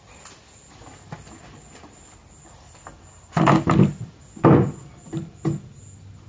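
Irregular knocks of wooden boards: a short clattering cluster about three seconds in, one sharp loud knock a second later, then two lighter knocks.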